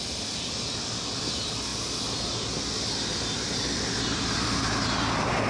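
A car driving by on an asphalt road, its tyre and engine noise swelling over the last two seconds as it comes close.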